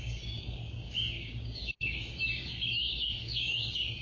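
Birds chirping in quick, short rising and falling calls over a low steady hum, with a momentary dropout about two seconds in.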